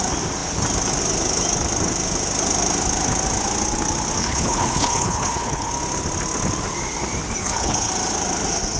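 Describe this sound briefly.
Racing go-kart running hard around an indoor track.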